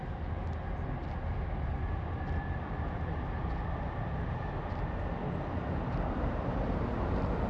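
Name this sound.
traffic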